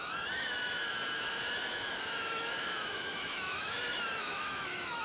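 Tokio-X race drone's brushless motors and propellers whining at high revs, heard from the drone's onboard camera. The pitch wavers with the throttle and dips, then climbs again near the end.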